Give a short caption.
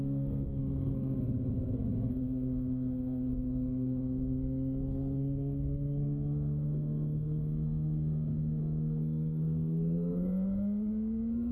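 Yamaha R1's inline-four engine running at steady revs under a rush of wind.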